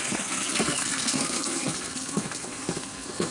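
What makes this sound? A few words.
footsteps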